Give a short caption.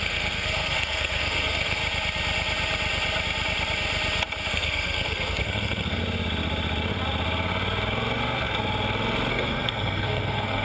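Yamaha XT1200Z Super Ténéré's parallel-twin engine running under way, with wind and road noise.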